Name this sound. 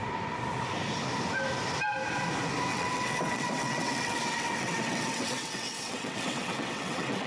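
freight train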